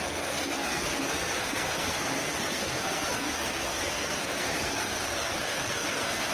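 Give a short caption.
Heavy tropical rain falling steadily: an even, unbroken hiss of water.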